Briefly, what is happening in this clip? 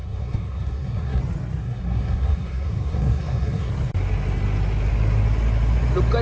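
A 1994 Mahindra jeep's engine running under load on a steep snowy climb, heard from inside the closed cab as a steady low drone.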